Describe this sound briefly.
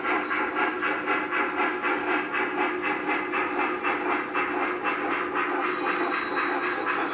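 Lionel O gauge model steam locomotives running on three-rail track. Their wheels and motors make a steady running noise, with fast, even chuffing from the locomotives' RailSounds steam sound.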